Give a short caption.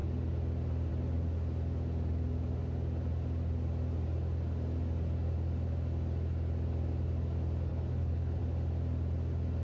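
Piston aircraft engine and propeller droning steadily, heard from inside the cockpit in flight: a loud, deep hum that holds one pitch throughout.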